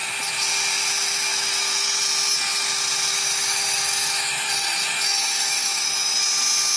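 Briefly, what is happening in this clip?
CNC router spindle running at about 24,000 rpm while a 4 mm straight-flute wood end mill cuts pockets into beech: a steady high whine over the rasp of the cut.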